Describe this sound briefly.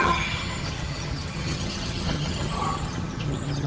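Background ambience of distant animal calls.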